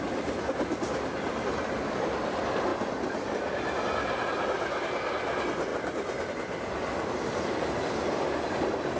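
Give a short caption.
Freight train of covered hopper cars rolling past at speed: steady, loud wheel-on-rail noise with a faint high squeal that comes and goes.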